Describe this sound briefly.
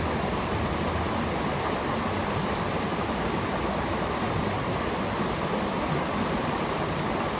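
Shallow rocky stream rushing steadily over stones and small riffles, an even flowing hiss with no breaks.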